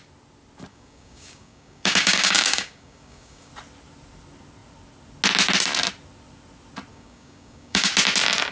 Sound effects > Objects / House appliances
Rolling die
Rolling a die on a wooden floor a couple of times. I left some space at the beginning so that people can do noise cancellation
board-game, wooden-floor